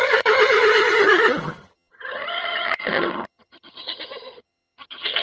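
Horse whinnying: a long, quavering neigh that slides down in pitch, then a shorter second whinny. Fainter rapid pulsing sounds follow, growing louder near the end.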